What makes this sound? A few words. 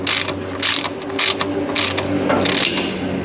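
ratchet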